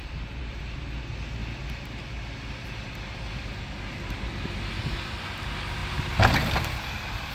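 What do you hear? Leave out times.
Snowplow truck's engine running as it approaches and passes.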